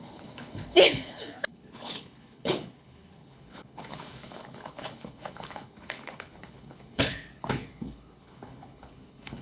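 Ugali being made in a metal cooking pot: maize flour poured into boiling water, then a wooden cooking stick knocking and scraping against the pot as the stiff dough is stirred and pressed. There are a dozen or so sharp knocks, the loudest about half a second in, and a soft rush of pouring near the middle.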